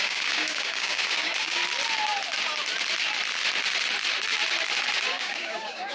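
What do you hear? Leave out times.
Ground fireworks in the street crackling and popping rapidly and without a break, loud.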